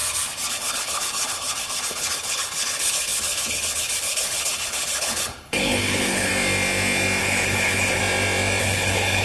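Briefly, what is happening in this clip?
Green abrasive pad scrubbed rapidly back and forth over a brass camping-stove base, a dry scratchy rubbing.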